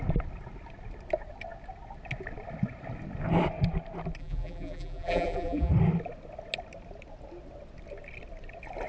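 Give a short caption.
Muffled underwater sound picked up by a submerged GoPro action camera: water sloshing and gurgling, with scattered small clicks and a few louder bubbly swells.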